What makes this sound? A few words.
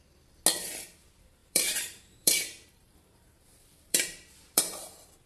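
ladle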